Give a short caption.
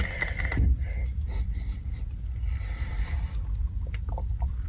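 Low steady hum inside a car.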